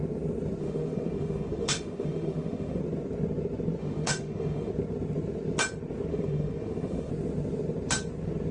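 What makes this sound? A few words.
forge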